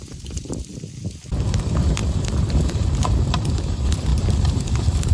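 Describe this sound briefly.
Wood fire burning.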